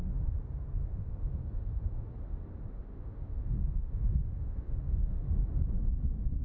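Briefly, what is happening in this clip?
Deep, steady rumble of a jet airliner's engines on the runway, with wind buffeting the microphone.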